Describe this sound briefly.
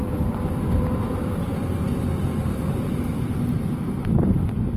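NEG diesel shunting locomotive running light past at close range, its engine running, with wind buffeting the microphone.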